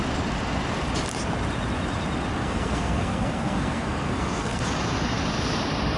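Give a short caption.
Steady hum of distant city road traffic, with a few faint clicks.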